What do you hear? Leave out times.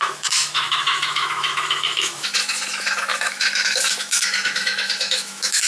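Large steel tailor's shears cutting cotton fabric in quick, continuous snips, trimming the excess seam allowance from a stitched lining seam. The blades make a rapid, dense clicking.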